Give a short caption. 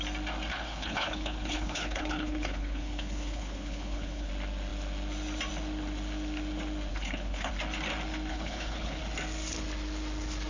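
JCB Sitemaster backhoe loader's diesel engine running steadily under load while its bucket tears a tree stump and roots out of the ground, with crackling and snapping of roots and soil.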